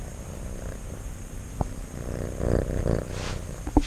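A small pet close to the microphone making a low purring sound, a fast fine pulsing that grows louder about two seconds in. A single soft click comes shortly before.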